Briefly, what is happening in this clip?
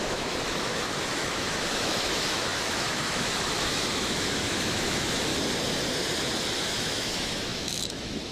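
Ocean surf washing in and out around the feet, a steady rushing wash, with wind buffeting the microphone.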